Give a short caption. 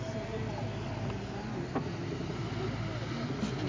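A motor vehicle running steadily, with indistinct voices over the engine and road noise.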